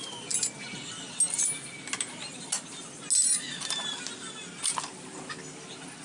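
About half a dozen short, sharp metallic clinks and rattles from a Honda XRM 125's rear wheel parts as they are handled and the wheel is turned by hand. The loudest comes about three seconds in.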